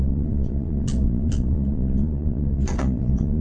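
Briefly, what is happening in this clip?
Inside a train driver's cab.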